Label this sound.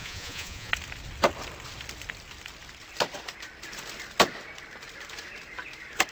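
wood cracking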